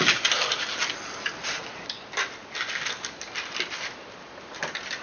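A small metal Altoids mint tin being handled and opened: faint, scattered light clicks and ticks of the hinged lid and the tin in the hands.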